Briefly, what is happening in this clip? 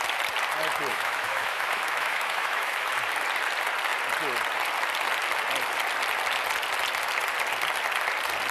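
Large audience applauding steadily and at length, with faint voices calling out among the clapping.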